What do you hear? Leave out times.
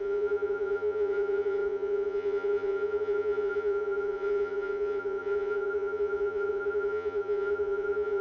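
A steady audio tone of about 400 Hz, with fainter overtones, comes from the Yaesu FT-101 receiver's speaker. It is the radio receiving a signal generator's test signal on 28 MHz during front-end alignment, while the TC15 trimmer is peaked for maximum.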